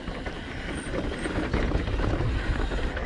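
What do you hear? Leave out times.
Downhill mountain bike riding fast down a dirt trail: knobby tyres rolling over dirt and loose rock, with the bike's chain and frame rattling in constant knocks and heavy wind rumble on the microphone.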